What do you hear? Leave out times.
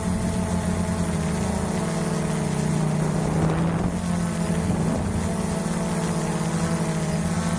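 Hubsan H109S quadcopter's motors and propellers buzzing steadily in flight, as picked up by its onboard camera.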